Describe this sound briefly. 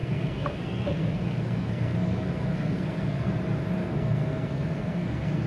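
Steady low machine hum with a faint, steady higher tone running over it.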